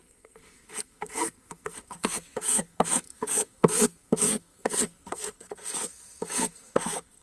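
A flat metal blade scraping the wooden floor of an empty beehive box in short rasping strokes, about two a second, starting about half a second in, as wax and debris are scraped off to clean the box.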